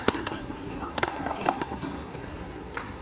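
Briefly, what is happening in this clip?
A few sharp, scattered knocks of a tennis ball on a hard court.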